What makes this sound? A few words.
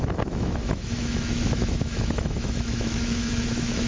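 drone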